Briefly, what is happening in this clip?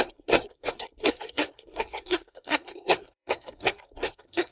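Close-miked chewing of crisp food.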